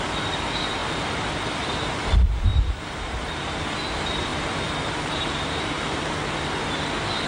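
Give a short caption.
Steady background hiss of an open microphone outdoors at night, with a faint high steady tone.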